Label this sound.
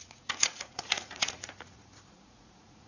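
paper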